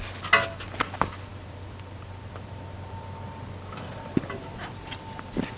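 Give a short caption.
Scattered light clicks and knocks of hands working a license plate on its front-bumper mount, tilting it straight, with a low steady hum underneath.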